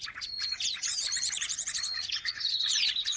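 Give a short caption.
Bird-lure recording combining the calls of many small songbirds, chirping and trilling over one another.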